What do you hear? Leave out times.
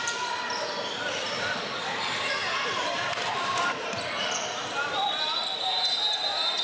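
Live sound of a basketball game in a large echoing gym: a ball bouncing on the hardwood, sneaker squeaks, and players and spectators calling and chatting.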